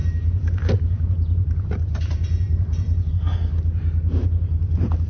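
Feed poured from a plastic bucket and pushed by hand into a bunk of hay and silage, making scattered rustles and crackles, over a steady low rumble.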